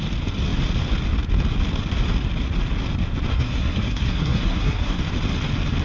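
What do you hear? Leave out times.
Wind rushing over the microphone at the bow of a moving motorboat, over the rush of water and the boat's running engine; the wind noise is steady and gusty.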